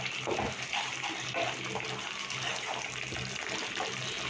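Curd and onion masala sizzling faintly in a frying pan as a spatula stirs it, scraping and tapping the pan every now and then. The curd is coming to a boil and starting to release its oil.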